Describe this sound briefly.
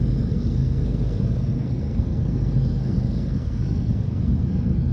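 Freight train cars (covered hoppers, gondolas and tank cars) rolling past on steel wheels, a steady noise of wheels on rail. Under it.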